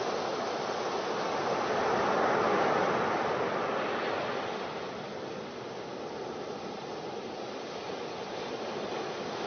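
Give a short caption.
Ocean surf.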